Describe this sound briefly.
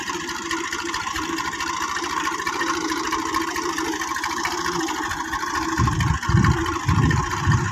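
Tractor diesel engine running steadily while it tows a hitched trailer.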